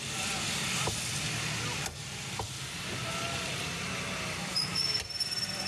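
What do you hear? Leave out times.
Meat cleaver chopping chicken on a wooden stump block.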